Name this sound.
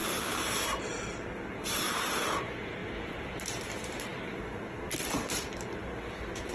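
blowing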